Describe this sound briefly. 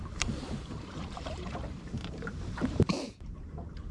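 Sounds aboard a small boat at sea.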